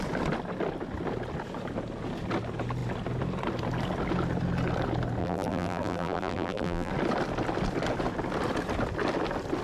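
Large plastic toy dump truck, loaded with smaller plastic toys, towed on a string through shallow water over a plastic-sheet track: its wheels rolling and sloshing, with many small clicks and knocks from the load.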